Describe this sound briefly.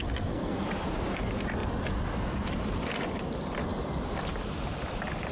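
Steady rush of fast-flowing canal water under heavy wind buffeting on the microphone, with scattered short clicks.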